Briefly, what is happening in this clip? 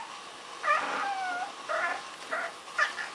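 Domestic cats squabbling: a series of about six short, bending meows and yowls.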